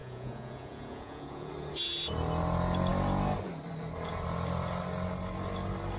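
RR 310 motorcycle's single-cylinder engine running under the rider. About two seconds in there is a brief break with a short high-pitched sound, then the revs climb loudly under acceleration. It eases off briefly about a second and a half later and pulls again.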